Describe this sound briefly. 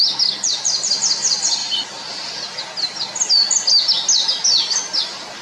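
Oriental white-eye (pleci) singing.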